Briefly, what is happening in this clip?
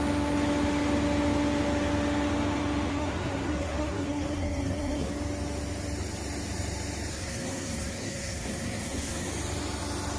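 Linko fan snow gun running: a wide rush of blown air and water spray over a steady motor-and-fan hum.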